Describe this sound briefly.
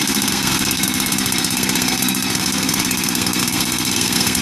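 Brand-new 49cc two-stroke scooter engine running steadily at a fast idle just after its first start, on choke. The idle stays high because the throttle cable is too tight to let the throttle return to idle.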